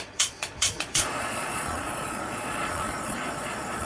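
Handheld gas torch: several sharp igniter clicks in the first second, then the flame catches and hisses steadily, used to pop bubbles in epoxy resin.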